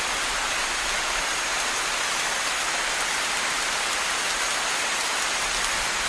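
Tropical rainforest downpour: heavy rain falling steadily, heard as an even, soft hiss.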